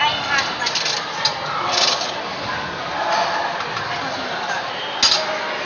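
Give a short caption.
Indistinct voices of players and spectators carrying through a large indoor hall.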